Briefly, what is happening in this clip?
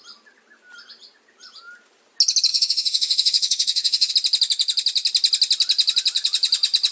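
A canary and a cililin sing in alternation.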